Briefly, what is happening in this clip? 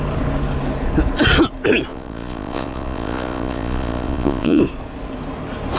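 Steady hum of a car driving on the road.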